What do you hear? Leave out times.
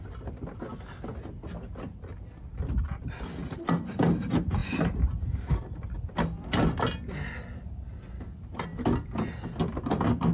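Irregular metal knocks, clunks and scrapes of a car's power brake booster being worked into place against the firewall by hand, with a few sharper knocks scattered through.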